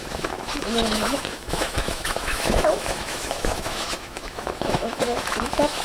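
A fabric backpack being handled and opened: soft rustling and a few dull bumps at irregular moments, with quiet murmured speech.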